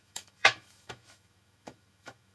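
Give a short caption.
Tarot cards being shuffled and laid down on a wooden table: irregular sharp taps and clicks of cards.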